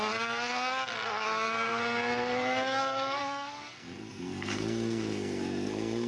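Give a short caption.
Sport motorcycle engine accelerating hard.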